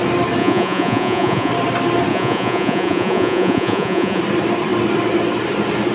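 Steady hum of saltwater aquarium pumps and filtration running, with a constant wash of noise and a few faint clicks.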